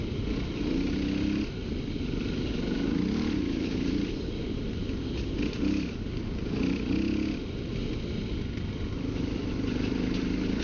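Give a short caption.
Motorcycle engine under the rider.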